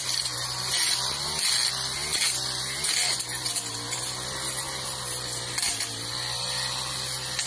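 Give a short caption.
Honda GX four-stroke engine of a backpack brush cutter running at working speed while its metal blade cuts through brush, the engine note wavering under load.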